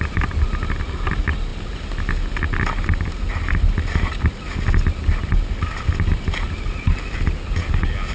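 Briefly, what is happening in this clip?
1:10 scale RC crawler trucks driving over snow: the motor and gears running, with many short knocks and scrapes as the trucks bump over the snow, over a constant low rumble of wind and handling noise on the microphone.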